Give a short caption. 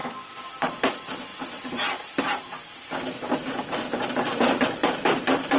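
Chopped garlic sizzling gently in oil in a frying pan over low heat. A slotted spatula scrapes and taps against the pan as the garlic is stirred and spread.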